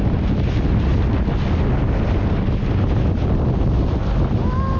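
Wind buffeting the microphone on a fast-moving speedboat, over the rush of spray off the hull and the Suzuki outboard motor running. A steady tone comes in near the end.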